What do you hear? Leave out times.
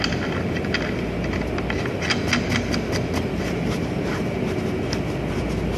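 Light clicks and scraping of a pump impeller being pushed and turned by hand onto its shaft.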